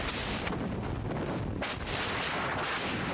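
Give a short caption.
Loud, steady rush of wind buffeting the microphone, with a few brief surges: the airflow of a skydiver in free fall.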